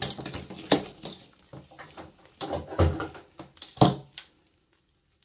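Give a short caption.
Grey plastic spiral cable wrap being unwound and pulled off a bundle of computer cables by hand: irregular rustling, scraping and clicking of the plastic against the cords.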